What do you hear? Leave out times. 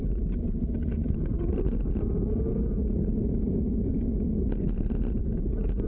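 Evolve Carbon electric skateboard on all-terrain pneumatic tyres rolling along a paved path: a steady, loud rumble of tyres and deck vibration with a few sharp knocks over bumps.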